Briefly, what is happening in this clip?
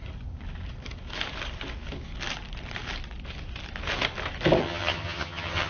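Plastic zip-top bag being opened and handled.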